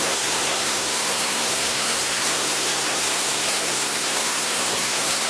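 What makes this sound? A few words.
waterfall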